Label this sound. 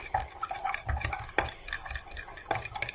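stirring stick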